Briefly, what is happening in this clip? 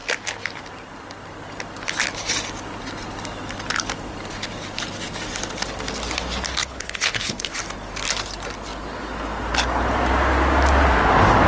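Paper butter wrapper crinkling as a stick of butter is unwrapped, a run of small crackles and rustles.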